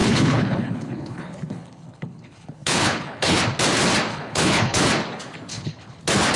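Gunfire: a loud report at the start that rings away over a couple of seconds, then a quick string of about nine single shots, each echoing briefly.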